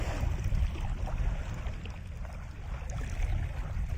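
Wind rumbling on the microphone, with small waves lapping at the water's edge.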